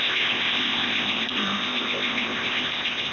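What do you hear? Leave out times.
1994 Mazda MX-5 Miata's 1.8-litre BP-ZE four-cylinder idling steadily, heard from inside the cabin.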